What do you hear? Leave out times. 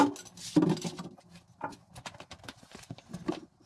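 Steel axle stand being set in place and adjusted under a car's rear subframe: a series of metal clanks and clinks.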